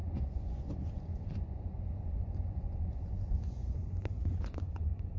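Low, steady rumble of a rear-wheel-drive Dodge car heard from inside the cabin as it drives on a snow-covered road, with a few light clicks near the end.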